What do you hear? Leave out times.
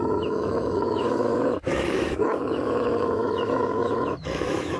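Two Kangal shepherd dogs growling and snarling at each other in a deep, continuous growl.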